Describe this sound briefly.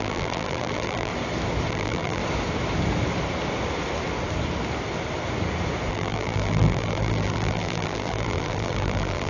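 Steady rain falling on hard, wet surfaces: an even hiss without a break.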